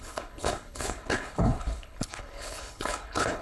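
A deck of tarot cards shuffled by hand, with packets slid and dropped from one hand onto the other. It makes a run of soft, irregular card flicks and slaps, with one heavier knock about one and a half seconds in.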